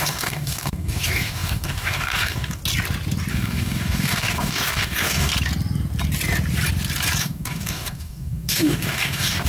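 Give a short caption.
A wok of water boiling over a wood fire.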